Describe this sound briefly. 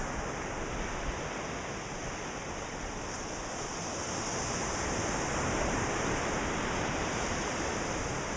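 Ocean surf breaking and washing in, swelling and easing slowly.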